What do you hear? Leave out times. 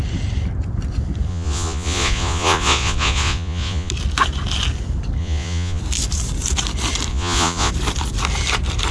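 Knife cutting a shad into bait on a plastic cutting board: repeated scraping strokes and sharp clicks of the blade on the board, over a steady low rumble.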